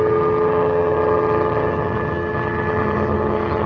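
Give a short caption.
Federal Signal STH-10 single-tone outdoor warning siren sounding a sustained tone, its pitch sinking slowly.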